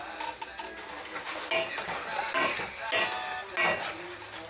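Ground beef and sausage sizzling as they brown in a stainless steel pot while a black plastic meat chopper stirs and breaks up the meat. The tool knocks against the pot four times in the second half.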